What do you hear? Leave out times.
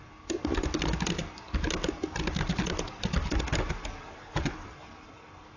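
Rapid typing on a computer keyboard.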